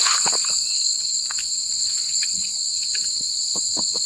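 Steady, high-pitched droning of forest insects, an unbroken two-toned whine, with a few faint short ticks scattered through it.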